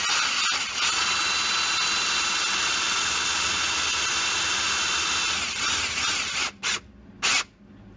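Drill driving a sheet-metal screw into the old, leaking PTO-side crankshaft seal so the seal can be pried out. It runs steadily for about seven seconds, then gives four short bursts near the end.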